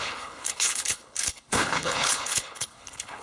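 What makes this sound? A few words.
shotgun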